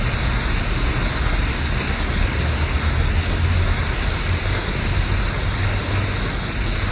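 Steady outdoor noise: wind rumbling on the microphone, with an even hiss over it.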